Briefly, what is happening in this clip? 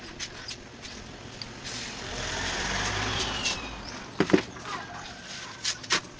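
Small metal clicks and ticks of needle-nose pliers crimping a wire terminal.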